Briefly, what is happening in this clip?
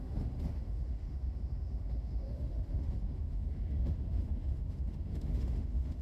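Steady low rumble of a road vehicle on the move: engine and road noise without a break.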